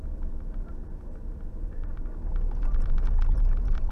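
Road and engine noise inside a moving Suzuki car's cabin: a steady low rumble that grows louder about halfway through as the car runs onto a steel truss bridge, with a scatter of light clicks and knocks.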